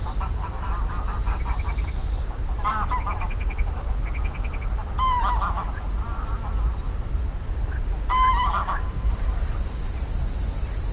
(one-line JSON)
{"title": "Richard Jungweg, Rotsterhaule, Nederland - geese and frogs in Easterskar", "date": "2019-08-20 20:10:00", "description": "Easterskar is a protected nature area goverened by it Fryske Gea", "latitude": "52.91", "longitude": "5.88", "altitude": "1", "timezone": "Europe/Amsterdam"}